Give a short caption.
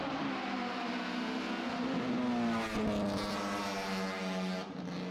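Car engines revving hard as they pass along a street, the exhaust note rising and falling in pitch through the gear changes.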